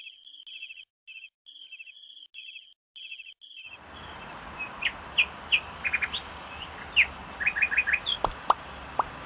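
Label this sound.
cricket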